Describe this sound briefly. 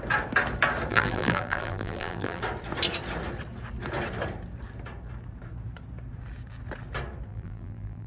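Crickets chirring in a steady, high, continuous tone.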